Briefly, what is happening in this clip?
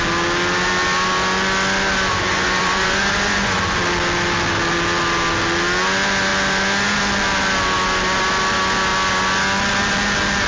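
Snowmobile engine running under way, heard from on board.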